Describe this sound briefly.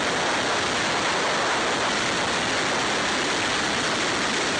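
Steady rush of wind noise over a motorcycle-mounted camera's microphone at highway speed, evenly loud throughout and drowning out any engine sound.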